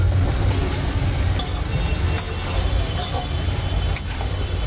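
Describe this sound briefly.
Onions frying in hot oil in a large kadhai, sizzling as they are stirred, with a few sharp clicks here and there. A steady low rumble runs underneath.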